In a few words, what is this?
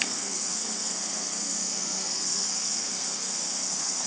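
insects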